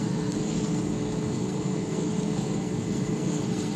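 Room tone: a steady low hum with faint hiss and a few faint steady tones, like a running appliance or fan in the room.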